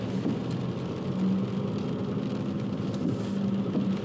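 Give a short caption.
Car driving on a wet road, heard from inside the cabin: a steady engine hum with tyre noise, and a few faint knocks.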